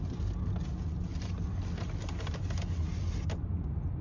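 Road and engine noise inside a moving car's cabin, a steady low rumble. Scattered light ticks ride over it and stop abruptly about three and a half seconds in.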